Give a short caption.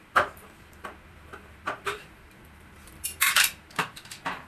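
Light, irregular plastic clicks and taps from hands working on a top-loading washing machine's top panel, about a dozen in all.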